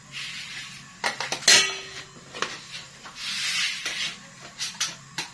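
Metal spoon scraping and knocking in a plastic container, with one sharp, loud clink about one and a half seconds in that rings briefly. A low steady hum lies underneath.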